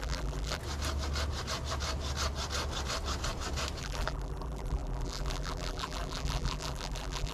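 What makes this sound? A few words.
hand saw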